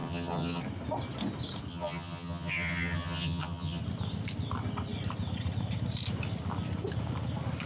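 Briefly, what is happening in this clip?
Birds chirping.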